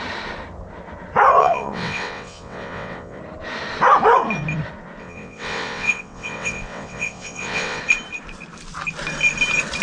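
Hunting hound baying: two loud barks that fall in pitch, about two and a half seconds apart, the second a quick double.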